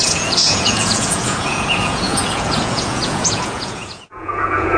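Birds chirping in quick short calls over a steady outdoor hiss, fading in at the start. A little past four seconds it cuts off and a steady, duller hum and hiss takes over.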